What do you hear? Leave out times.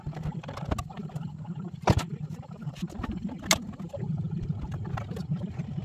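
Scattered clicks, knocks and rattles of plastic dash trim and hand tools being handled during work under a van's dashboard, with a few louder knocks, over a steady low hum.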